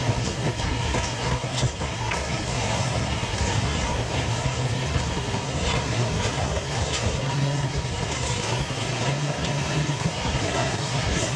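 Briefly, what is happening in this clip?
Tram running along its track, heard from inside the car: a steady low rumble of wheels on rails, with irregular clicks and knocks over the rail joints and a steady high whine underneath.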